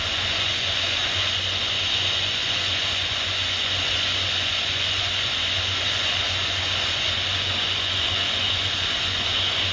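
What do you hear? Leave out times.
Steady rush of airflow past a PIK-20 sailplane in gliding flight, heard as wind on a camera mounted on the tail. It is a constant loud hiss, brightest in a high band, over a steady low rumble.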